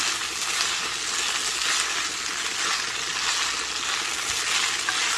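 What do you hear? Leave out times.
Spaghetti with onion and sweet peppers sizzling steadily in butter in a frying pan while it is stirred with a plastic spoon.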